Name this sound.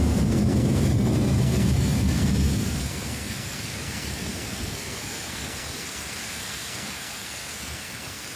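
thunder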